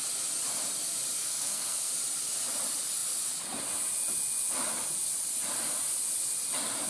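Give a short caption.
Steam locomotive 2705, built by Hunslet as an NSW Z27 class engine, moving off slowly with steam hissing loudly from its open cylinder drain cocks, the hiss running almost without a break.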